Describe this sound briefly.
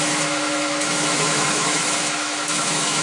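Homemade belt-driven surface grinder running steadily: the motor and the abrasive belt over the contact wheel give a steady hum with a hiss as the belt grinds a steel bar.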